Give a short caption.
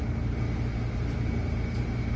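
Steady low mechanical hum of a small gym room, broken by a few sharp metallic clinks and knocks from a cable weight machine's stack and fittings as it is worked.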